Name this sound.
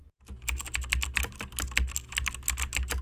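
keyboard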